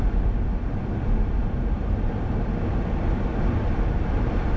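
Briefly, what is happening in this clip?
Steady road noise from a car driving at speed: a continuous low rumble of engine and tyres, even throughout.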